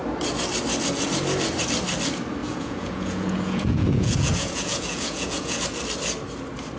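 Green mesh cloth scrubbed back and forth over a TV panel's circuit board, wiping it with thinner to clean off a burnt transistor's marking. The rubbing comes in two spells of quick, even strokes, with a dull bump about halfway through.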